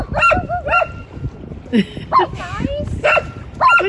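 Repeated short honking calls from birds. Several come in quick succession at the start, with wavering calls between, and more honks near the end.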